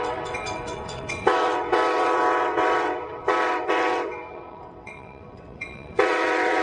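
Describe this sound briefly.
Kansas City Southern SD70MAC diesel locomotive horn sounded for a grade crossing.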